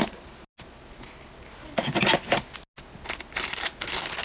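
Clear plastic bag crinkling and rustling in a gloved hand, in short bursts: a brief rustle just after the start, a few around two seconds in, and closer-set crinkling in the last second and a half.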